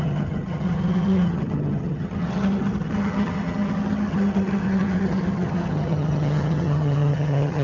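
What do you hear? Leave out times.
2007 Yamaha R6's inline-four engine through a Leo Vince aftermarket exhaust, riding at steady revs, its pitch falling as the bike slows and rising again under acceleration.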